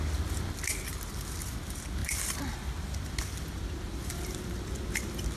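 Hand pruning shears snipping through blackberry bramble stems: two sharp snips, about a half and two seconds in, then several fainter clicks.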